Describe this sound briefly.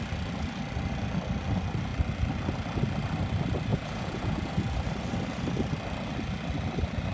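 Small boat's outboard motor running steadily, pushing the boat slowly through the water.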